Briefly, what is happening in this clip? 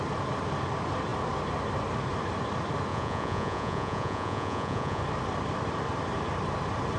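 Fire engine's diesel engine running steadily, a constant unbroken drone.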